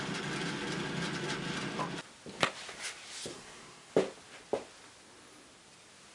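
Bandsaw running and cutting through a softwood block, a steady machine sound that stops abruptly about two seconds in. Then a few short knocks and clicks as the sawn wooden parts and a glue bottle are handled on the workbench, the loudest about four seconds in, then quiet room tone.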